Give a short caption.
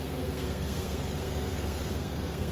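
Kubota combine harvester's diesel engine running steadily under load as it harvests, crawling on its tracks through a muddy rice paddy.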